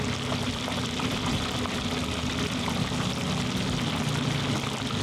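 Steady low hum with a hiss over it: the running noise of a street-food stall's gas burner and deep fryer, oil frying.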